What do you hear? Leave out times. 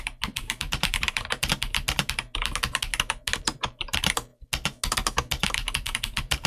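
Continuous fast typing on an XVX S-K80 mechanical keyboard with Outemu Clear Black linear switches and PBT dye-sub keycaps: a dense stream of keystroke clacks.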